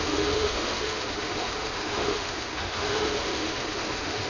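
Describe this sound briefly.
1992 Toyota MR2's 2.0-litre turbo four-cylinder idling with a misfire while propane is fed into the intake manifold to richen a lean mixture.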